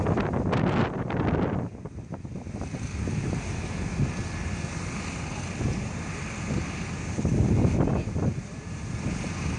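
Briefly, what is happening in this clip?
Twin Caterpillar 16-cylinder turbocharged diesels of a Damen ASD 2411 harbour tug running as the tug manoeuvres close by, with a steady low hum, under wind noise on the microphone.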